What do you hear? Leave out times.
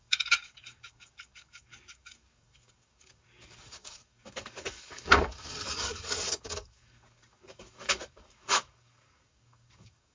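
Scattered metallic clicks and knocks.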